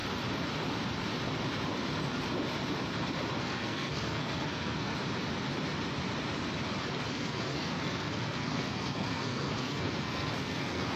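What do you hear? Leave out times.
Open goods wagons of a very long freight train rolling past one after another: a steady, unbroken noise of steel wheels running on the rails.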